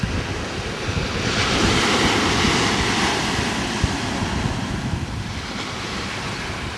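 Ocean surf breaking and washing up a sandy beach, swelling about one and a half seconds in and easing off a few seconds later, with wind buffeting the microphone.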